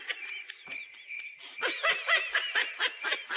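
High-pitched snickering laughter in quick repeated bursts, fainter at first and louder from about halfway through.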